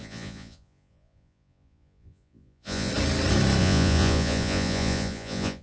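Industrial sewing machine stitching through fabric in a steady run of about three seconds, starting halfway through and stopping just before the end. A brief burst of sound comes near the start.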